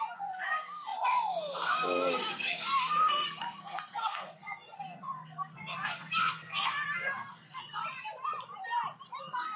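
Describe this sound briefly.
Children's voices at play, calling out and chattering without a break.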